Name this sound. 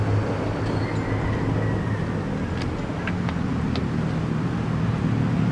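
engine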